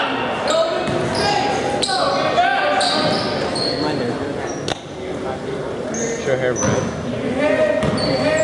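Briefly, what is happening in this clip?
Basketball game sounds in a large gym: a ball bouncing on the hardwood court, short high-pitched sneaker squeaks, and shouting from players, coaches and spectators, all echoing in the hall.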